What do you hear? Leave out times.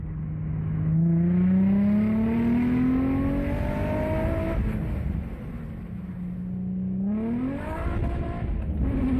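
Infiniti G35 Coupe's 3.5-litre VQ35DE V6 on hard acceleration, heard from inside the cabin, breathing through an aftermarket NWP 75 mm throttle body and Motordyne exhaust. The engine note climbs in pitch through the revs several times, dropping sharply at each gear change.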